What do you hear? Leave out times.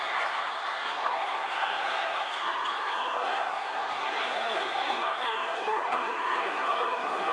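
Arena crowd cheering and shouting after a knockout, many voices overlapping at once.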